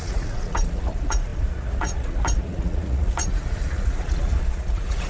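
Steady low rumble of wind and choppy sea around a small open boat, with about six sharp clicks at irregular intervals.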